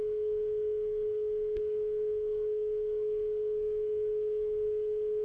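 Telephone dial tone on the studio's call-in line: a single steady tone that switches on suddenly just after the start, heard over the broadcast while no caller is connected. A faint click comes about one and a half seconds in.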